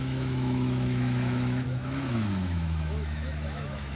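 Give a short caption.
Rodeo ute's engine held at high revs in a burnout on the pad, wheels spinning in clouds of tyre smoke.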